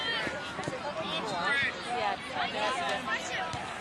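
Overlapping shouts and calls from youth soccer players and sideline spectators, with a single sharp thump near the end: a soccer ball being kicked.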